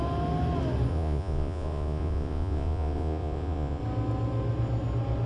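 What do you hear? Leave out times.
Solaris Urbino 18 IV articulated bus with a DAF diesel engine and Voith Diwa 6 automatic gearbox, heard from the passenger cabin. It runs steadily at idle.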